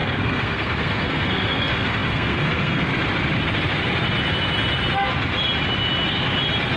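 Heavy road traffic with a steady hum of engines and scattered horn toots. A short, sharp beep about five seconds in is the loudest sound.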